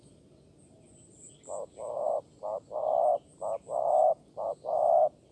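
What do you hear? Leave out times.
Spotted dove giving its bowing coo.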